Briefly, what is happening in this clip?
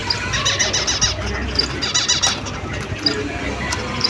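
Small pet parrots chirping in quick repeated trills, in several bursts.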